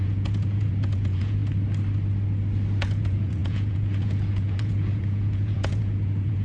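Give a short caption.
A steady, loud low electrical-sounding hum throughout.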